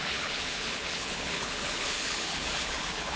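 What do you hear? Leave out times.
Heavy rain during a thunderstorm.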